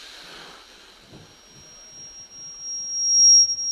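A single steady high-pitched whistle from public-address feedback, starting about a second in and swelling louder over the next two seconds, over a faint hiss.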